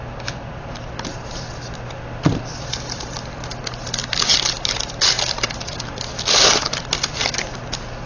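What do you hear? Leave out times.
Trading cards being handled and flipped through by hand: cards sliding and flicking against each other.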